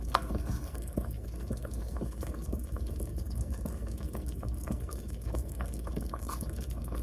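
Chicken, artichoke and lemon stew simmering in a stainless steel pot, with small bubbles popping steadily over a low steady hum.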